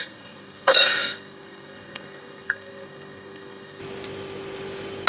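A metal ladle clinking sharply against a stainless steel pot twice, about a second in and again about five seconds later, each strike ringing briefly, as syrup is scooped out to pour over a tray of baked pastry.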